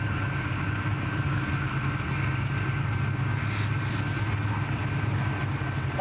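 Diesel locomotives at the head of a freight train passing close by, their engines running with a steady deep rumble.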